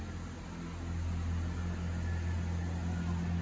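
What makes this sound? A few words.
diesel train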